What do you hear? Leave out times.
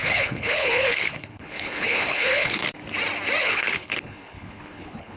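Cordless 12 V drill/driver running in three short bursts, driving screws into a wooden block. The motor's whir wavers up and down in pitch within each burst.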